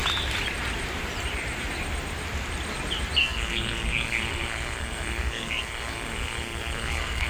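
Outdoor ambience: a steady low rumble from wind on the microphone, with a few faint bird chirps near the middle.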